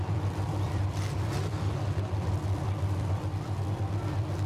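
Demolition derby cars' engines running together in a loud, steady low rumble.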